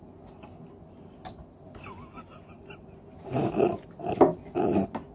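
A man grunting and making mouth-full "mm" noises as he chews a bite of cheese, the noises starting a bit over halfway in. There is a small click about a second in.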